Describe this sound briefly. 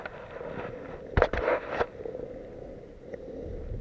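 Footsteps on a wet gravel track.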